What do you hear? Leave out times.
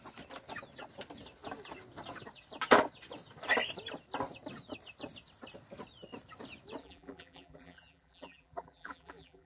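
Domestic chickens, hens and a rooster, clucking as they peck at scattered grain.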